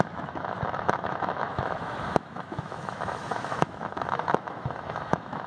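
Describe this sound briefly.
Aerial fireworks display: a dense, continuous crackling from glittering shells, cut through by many sharp bangs of bursting shells.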